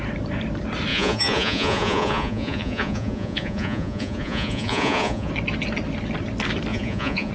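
A person slurping up bibim-myeon noodles and chewing with wet mouth clicks. Two louder slurps come about a second in and again about four and a half seconds in.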